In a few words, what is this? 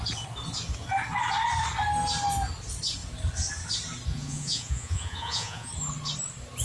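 rooster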